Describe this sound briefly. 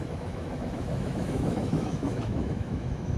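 NJ Transit Comet coach train rolling past close by, its wheels clattering over the rail joints.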